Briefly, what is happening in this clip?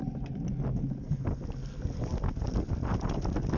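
Cyclocross bike riding over bumpy grass, with its frame and wheels rattling and wind buffeting the microphone.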